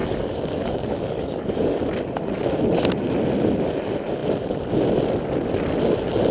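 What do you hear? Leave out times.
Wind buffeting the microphone of a helmet-mounted camera on a fast downhill mountain bike descent, mixed with the rumble of the tyres rolling over a dirt fire road. The noise rises and falls unevenly with a few faint clicks.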